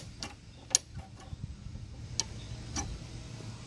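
A few scattered sharp clicks from the handle controls and cable of a push mower being worked by hand, the loudest about a second in, over a faint low steady hum. The engine is not running: the owner is checking whether the shutoff linkage, which has been faulty, still works.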